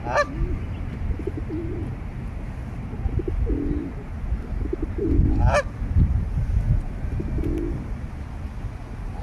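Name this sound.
goose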